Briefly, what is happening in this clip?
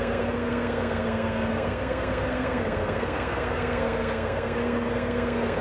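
Scania R650 truck's V8 engine running steadily while the truck-mounted timber crane works its hydraulics. It is a constant hum whose pitch dips slightly now and then as the crane moves, with a few faint knocks from the logs.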